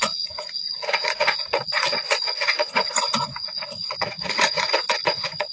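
Rapid light metallic clicking, several clicks a second, as a hand tool works the bolts on the swing waste-valve housing of a PVC hydraulic ram pump during reassembly.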